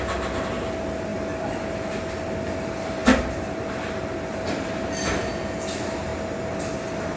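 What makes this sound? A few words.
mechanical hum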